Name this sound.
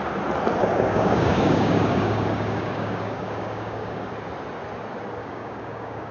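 rushing noise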